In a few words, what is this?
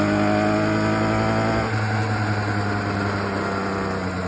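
minibike engine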